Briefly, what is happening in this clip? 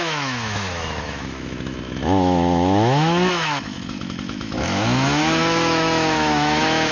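Petrol chainsaw, a two-stroke engine, revved up and down over and over: each time the pitch rises, holds for a moment and falls back.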